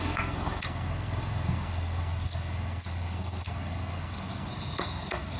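Scattered short, sharp clicks, about eight of them at irregular intervals, over a low steady hum.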